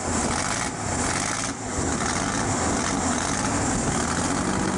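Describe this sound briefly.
Datsun 280ZX's 2.8-litre straight-six running on its first start on a new, still untuned MegaSquirt fuel injection.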